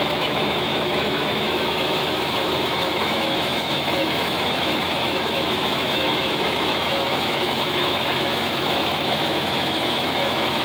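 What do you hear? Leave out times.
John Deere 4020 tractor's six-cylinder engine running steadily under load, mixed with the drone of the 1408 rotary cutter (brush hog) mowing grass behind it.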